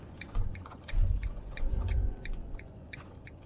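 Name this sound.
turn signal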